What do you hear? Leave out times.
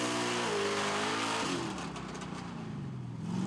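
Lifted Chevy mud truck's naturally aspirated LS V8, a 6.0 iron block stroked to 402, revving hard as the truck drives, its pitch climbing and falling with the throttle.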